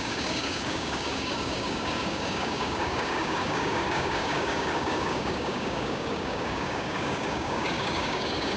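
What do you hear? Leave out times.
Norfolk Southern freight train passing close by at speed.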